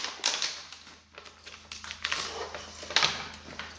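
Paper and plastic packaging being handled and pulled apart, crinkling and rustling in a string of short bursts.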